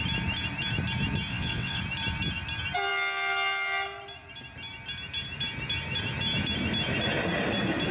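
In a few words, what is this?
train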